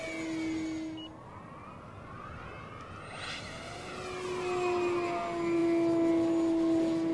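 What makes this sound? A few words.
model glider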